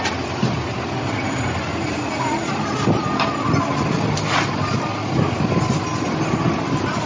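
Sharp metallic clinks and taps of small metal parts and tools being handled on an engine cylinder head, a few scattered strikes, over a steady hum of workshop and traffic noise.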